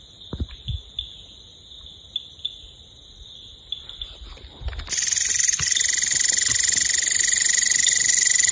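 Night insect chorus of steady high-pitched calls. About four and a half seconds in, a much louder shrill buzzing insect call starts close by and cuts off sharply about a second before the end.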